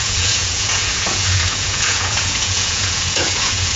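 Meat frying in oil in a pan: a faint, steady sizzle with small crackles.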